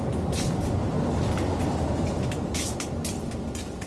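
Leaves and branches brushing against a handheld camera as it pushes through dense foliage, making several short rustles over a steady low rumble.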